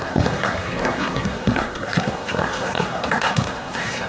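Table tennis rally: the celluloid ball clicking off the rackets and bouncing on the table, a string of sharp clicks at uneven intervals about a quarter to half a second apart.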